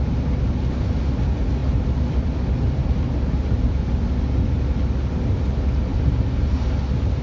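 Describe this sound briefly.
Cabin noise of a car driving on a wet road: a steady low rumble of tyres and engine with a hiss of road spray and wind.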